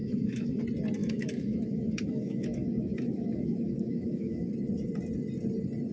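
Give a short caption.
Steady low rumble of a vehicle in motion, even in level, with a few faint light ticks over it.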